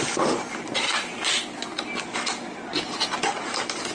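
Cardboard packaging being handled and opened: an irregular run of clicks, taps and light scrapes as the box flaps and inner cardboard tray are worked loose, loudest in the first half second.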